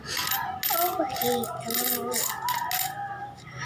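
Metal coins clinking: a series of sharp clinks as coins are handled and dropped into a plastic coin bank.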